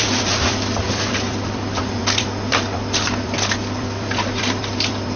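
Scattered light clicks and rustles of small goods being handled on a shop counter, with one sharper click a little before the middle, over a steady low hum.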